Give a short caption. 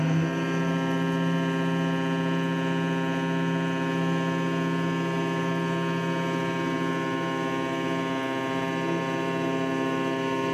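Langmuir MR-1 gantry CNC mill's spindle driving a 3/8-inch two-flute carbide end mill at 8000 RPM through aluminium in an adaptive clearing pass: a steady whine of several tones, its pitch dipping briefly and recovering a few times.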